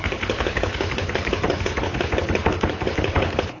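Hand-operated plunger food chopper pumped rapidly to crush graham crackers: fast, even clattering strokes of the blade and plunger that stop shortly before the end.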